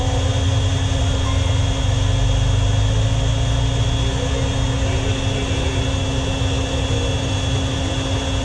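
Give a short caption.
Small electric oil transfer pump running steadily, pumping gear oil into a Nissan's rear differential.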